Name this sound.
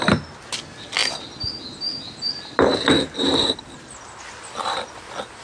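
bricks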